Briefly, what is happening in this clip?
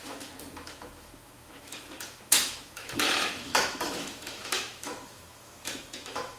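Plastic parts of a CHAOS Tower ball-run kit clicking and rattling as track pieces and connector arms are fitted onto the tubular frame, with a few sharp snaps spread through.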